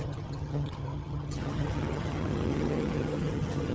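Motor vehicle engine rumble that grows louder, with a steady engine hum setting in about halfway through.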